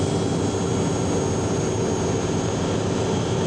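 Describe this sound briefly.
Jet airliner engines heard from inside the cabin during the landing approach.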